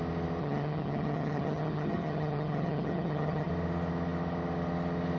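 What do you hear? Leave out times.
A boat's engine idling, a steady low drone that holds the same pitch throughout.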